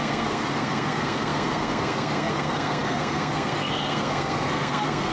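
Richpeace automatic single-ply fabric cutting machine running while its cutting head travels across the table: a steady, even machine noise with a low hum.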